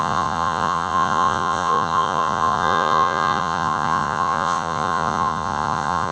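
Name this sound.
car horn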